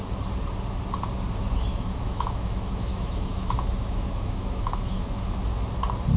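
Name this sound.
computer mouse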